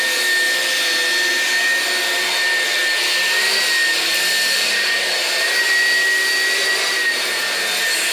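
Oreck XL Classic upright vacuum cleaner running on carpet: a steady high motor whine over a rush of air, its pitch wavering only slightly.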